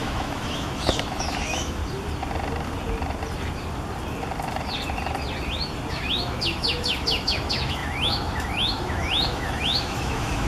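Female northern cardinal singing: a few short notes, then about halfway through a series of steep slurred whistles that speed up into a rapid run and then slow again. A steady low rumble sits underneath.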